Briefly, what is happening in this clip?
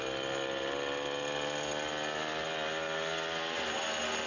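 Small pull-start two-stroke engine, one taken from a concrete saw, powering a minibike as it is ridden: a buzzy engine note that climbs and falls in pitch as the throttle is worked. The sound changes abruptly a few times, jumping to a different pitch and loudness.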